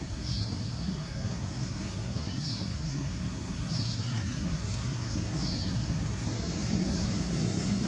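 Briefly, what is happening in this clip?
Outdoor ambience.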